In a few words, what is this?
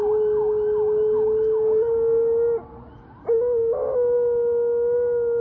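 dog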